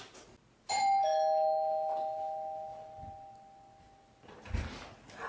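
Two-tone doorbell chime: a high note, then a lower note, both ringing on and fading slowly over about three seconds. A short soft thump follows near the end.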